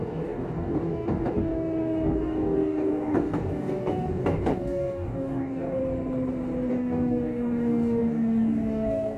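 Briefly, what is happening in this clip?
Running sound of a Kintetsu 5211-series electric train, heard from inside motor car Mo 5212: a steady rumble with motor whine that falls slowly in pitch as the train slows. Occasional sharp knocks come from the wheels crossing rail joints.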